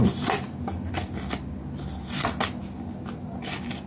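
Stiff playing cards being handled and slid against one another in the hands, giving a few light snaps and rustles, the clearest about half a second in and around two and a half seconds in. A brief hummed note sounds right at the start.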